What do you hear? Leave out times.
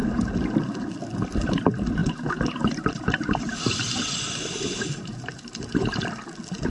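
Scuba diver breathing through a regulator underwater.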